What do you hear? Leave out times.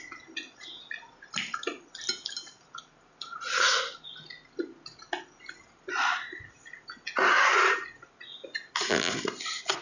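Eating by hand: small wet mouth clicks, lip smacks and chewing, with fingers working through a bowl of rice, bamboo shoots and prawns.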